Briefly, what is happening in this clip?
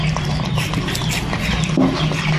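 Baby macaques biting and chewing crisp green apples: a run of wet crunching clicks.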